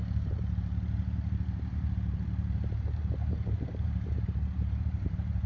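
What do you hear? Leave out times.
A 60-horsepower farm tractor's diesel engine running steadily under load as it drags a rear grading blade through loose soil.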